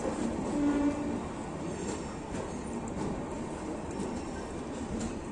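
Express passenger train running into a station platform, heard from on board: a steady rumble of wheels on rail with scattered clicks over the joints, and a brief tone about half a second in.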